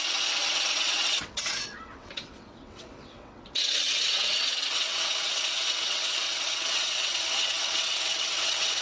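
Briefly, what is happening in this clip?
Electric grinder running with the broken end of a steel clock mainspring held against its wheel, grinding the spring end: a steady motor whine under a hissing grind.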